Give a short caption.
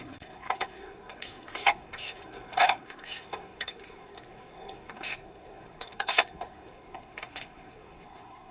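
Scattered clicks, taps and knocks of flat-pack furniture panels and small metal hardware being handled on a table during cabinet assembly.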